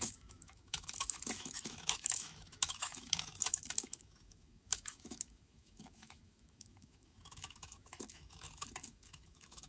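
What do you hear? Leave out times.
Snap-off utility knife blade shaving thin curls off a bar of pink soap: crisp, crackly scraping strokes in quick irregular runs, with flakes breaking away.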